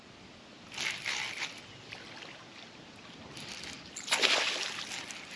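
A hooked fish splashing at the water's surface beside a small boat, over light water lapping. There is a softer splash about half a second in and a louder one a little after halfway through.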